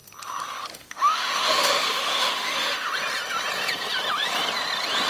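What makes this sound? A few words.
RC car motor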